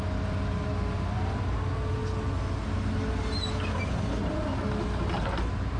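Hydraulic excavator's diesel engine running steadily, heard from inside the cab, with a hydraulic whine that drifts in pitch as the arm and bucket are worked. A brief clatter near the end.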